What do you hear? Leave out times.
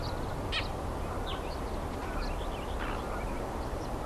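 An icterid songbird calling: scattered short notes.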